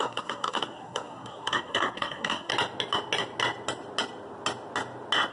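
Metal spoon scraping and clinking against a small steel bowl, a quick irregular run of short clinks as thick mango puree is emptied out of it.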